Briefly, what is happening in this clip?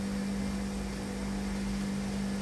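Steady low electrical hum with a faint hiss underneath; nothing else stands out.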